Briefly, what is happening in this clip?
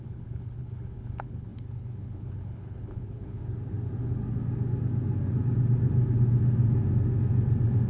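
Diesel-electric road locomotive (CP GE ES44AC) leading a heavy coal train, its low engine rumble growing steadily louder as it approaches.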